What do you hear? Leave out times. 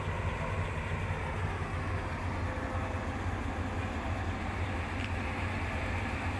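Diesel-electric locomotive engines running with a steady deep drone.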